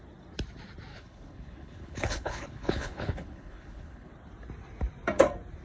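Footsteps and knocks on the folding metal entry steps and floor of a travel trailer, a cluster of thumps about two to three seconds in, then a sharp click near the end.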